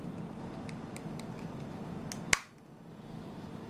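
A few light clicks as a spice jar of dried dill is shaken over a bowl, then one sharp click a little past halfway, over a steady low background hum.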